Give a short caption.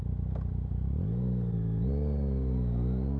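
Yamaha Tracer 900 GT's three-cylinder engine.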